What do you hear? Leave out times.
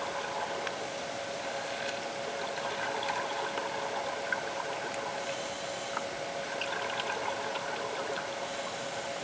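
Underwater sound of a scuba diver breathing from a regulator.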